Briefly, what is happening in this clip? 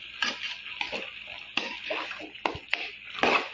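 A steel spoon stirring chicken pieces with onions and ground spices in a hot pan: repeated scrapes and clinks of the spoon against the pan over a steady sizzle.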